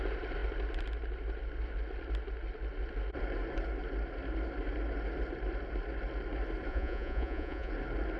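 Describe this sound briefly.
Steady wind and road noise on the microphone of a bicycle-mounted action camera while riding, with a strong low rumble of wind buffeting.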